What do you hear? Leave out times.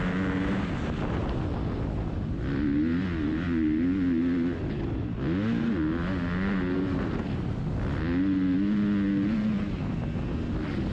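Motocross bike engine heard from the rider's helmet camera, revving up and dropping back over and over as the bike is ridden around a dirt track.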